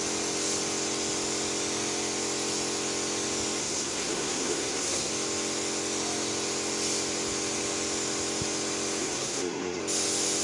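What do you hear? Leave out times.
Compressed-air paint spray gun hissing steadily as it sprays paint onto a car body, over a steady machine hum.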